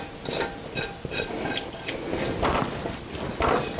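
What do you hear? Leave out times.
Fried vegetables tipped from a frying pan into a plastic food processor bowl, with a spatula scraping and tapping against the pan.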